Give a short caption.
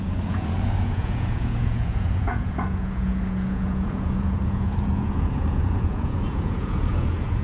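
Road traffic on a city avenue: passing cars' engines and tyres make a steady rumble and hum.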